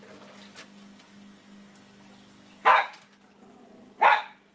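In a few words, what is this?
dog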